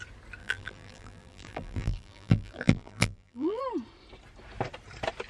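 Close eating sounds from a soft Filet-O-Fish sandwich being bitten and chewed: a run of sharp mouth clicks and smacks about one and a half to two and a half seconds in, then a short hum that rises and falls in pitch.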